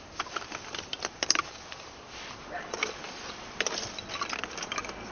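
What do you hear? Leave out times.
Scattered light clicks and clinks of Christmas baubles being handled and hung on the branches of a small fir tree.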